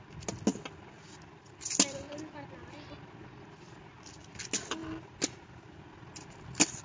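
Small plastic jars of pearl beads being set down and stacked on a tabletop: a series of sharp clicks and knocks, about seven in all, over a low background rumble.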